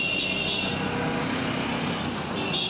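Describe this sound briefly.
Dense city road traffic: a steady rumble of engines and tyres from buses and motorbikes.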